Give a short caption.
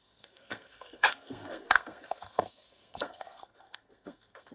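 A cardboard trading-card box being handled and slit open with a small blade: scattered clicks and knocks as it is picked up and turned, with light scraping as the blade runs along the seal.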